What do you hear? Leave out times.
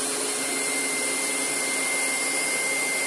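Hoover SteamVac upright carpet cleaner running steadily as it is pushed over a rug: an even motor and suction noise with a steady high whine.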